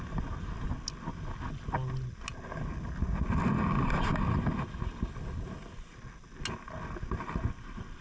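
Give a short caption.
Wind rumbling on the microphone and water lapping.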